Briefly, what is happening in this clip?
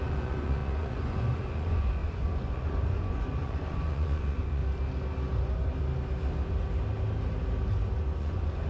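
Steady low rumble of a moving vehicle, heard from inside, with a few faint steady whines above it.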